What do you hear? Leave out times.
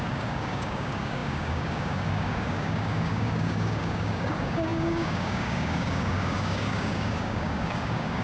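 Road traffic driving through an intersection: a steady hiss of tyres and engines.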